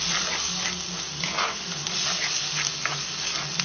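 Onion and green chilli paste with ginger-garlic paste sizzling in hot oil in a clay pot, with a spoon stirring and scraping through it, giving a steady hiss with light scrapes.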